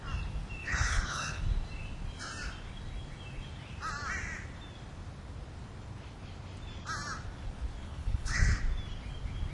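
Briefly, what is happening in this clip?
Harsh, short bird calls repeated at irregular intervals, sometimes in quick runs, over a steady low rumble.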